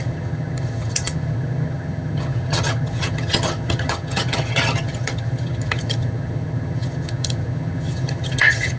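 Soft scrapes and light clicks of a trading card being slid into a rigid plastic toploader, with one sharper click about a second before the end.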